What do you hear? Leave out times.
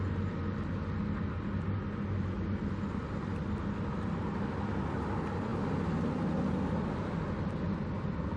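Steady road traffic and engine noise around a construction site.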